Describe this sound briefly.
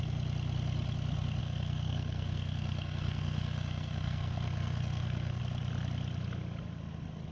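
Cessna 172S's four-cylinder Lycoming engine and propeller droning steadily in flight.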